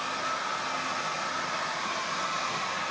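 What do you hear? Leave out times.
Handheld hair dryer blowing steadily, a rush of air with a steady whine in it. It is drying a freshly ground stone so that the scratch pattern can be checked for deep scratches.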